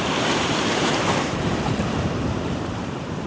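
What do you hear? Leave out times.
Sea waves washing onto the shore.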